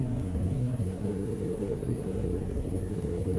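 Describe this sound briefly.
Johnston mechanical street sweeper running, heard from inside its cab, with its gutter brush and vacuum suction working: a loud, steady engine-and-fan drone.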